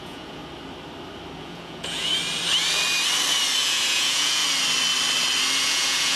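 Makita cordless drill with a 1/8-inch tapered bit boring a hole into a dried gourd's shell. The drill starts about one and a half seconds in, its whine climbing as it spins up, then runs steadily.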